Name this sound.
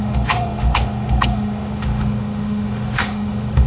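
computer mouse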